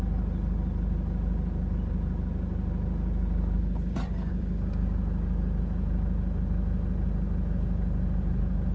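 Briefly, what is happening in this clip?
Off-road 4x4's engine running steadily at low revs.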